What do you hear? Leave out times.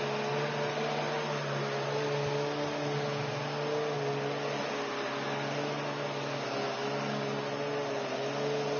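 National 'Powerful & Compact' vacuum cleaner running steadily: a motor whine that wavers slightly in pitch over a broad rush of air as the floor nozzle is pushed across a wooden floor.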